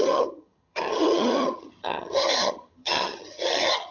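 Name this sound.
metal file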